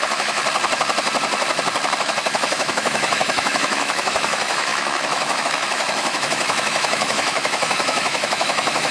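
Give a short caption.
Bell 47G helicopter running on the ground with its main rotor turning: a loud, steady engine-and-rotor noise with a fast, even beat.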